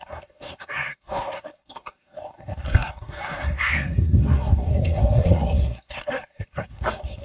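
Pigeons cooing in their coops, mixed with short scattered knocks. In the middle a low rumble on the microphone runs for about three seconds.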